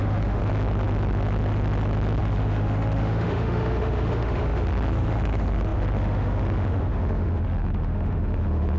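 Ursus C-355's three-cylinder diesel engine running steadily under load, heard very loud from inside the tractor cab, with a change in its note about six and a half seconds in.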